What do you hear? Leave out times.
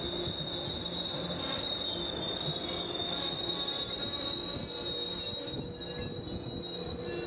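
MBTA commuter train of bilevel coaches rolling into the station and slowing to a stop, its wheels rumbling and clattering on the rails.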